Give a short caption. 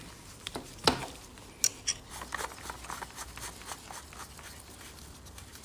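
Light clicks, taps and scrapes of small metal parts as a motorcycle carburettor is handled and fitted with gloved hands.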